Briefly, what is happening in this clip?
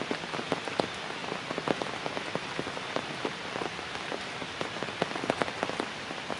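Steady rain falling on leaves and branches, a constant hiss with many separate drops hitting close by.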